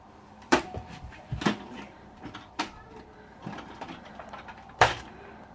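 Hard plastic knocks and clacks from a toy Henry vacuum cleaner being handled and its black head pulled off the red body: about five sharp knocks spread out, the loudest about five seconds in.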